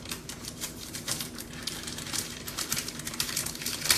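Trading cards and plastic packaging being handled: a string of small crinkles, taps and clicks, with a louder rustle near the end.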